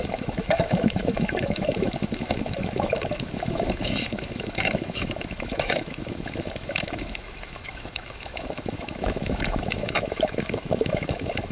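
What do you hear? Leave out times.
Water splashing and gurgling.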